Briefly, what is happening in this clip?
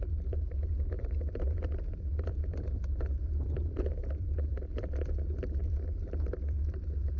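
Mountain bike ridden along a dry dirt singletrack: tyre noise on the dirt, with frequent clicks and rattles from the bike over bumps. A steady deep rumble of wind on the microphone runs under it all.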